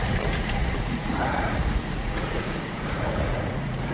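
Steady low rumble and hiss of wind and rolling noise from a road bike moving slowly over gravel, with a single click about half a second in.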